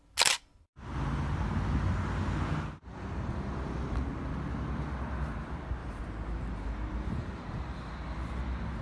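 A short sharp sound at the end of a logo intro, then steady outdoor noise: wind rumbling on the microphone over a hiss that may carry distant traffic.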